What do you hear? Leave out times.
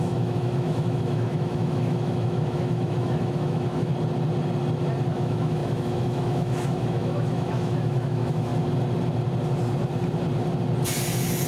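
413 series electric multiple unit heard from the driving cab: a steady low rumble and hum.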